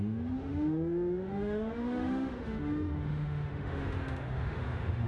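McLaren supercar's twin-turbo V8 accelerating hard from inside the cabin: the engine note climbs for about two and a half seconds, drops sharply at an upshift, then pulls on at a steadier, lower pitch.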